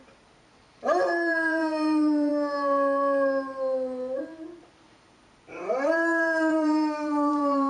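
Basset hound howling: the tail of one howl, then two long howls. Each swoops up sharply at the start and then holds a slowly falling pitch for about three and a half seconds.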